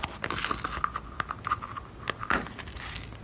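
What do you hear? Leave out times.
Plastic containers and slime add-ins handled over a glass tray.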